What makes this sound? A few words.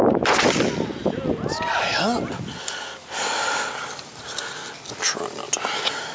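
bottle rocket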